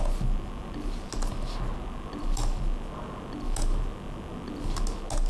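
Typing on a computer keyboard: irregular, scattered keystrokes, with about five louder key presses spaced a second or so apart.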